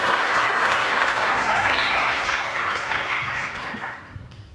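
Audience applauding, a dense steady clapping that dies away about four seconds in.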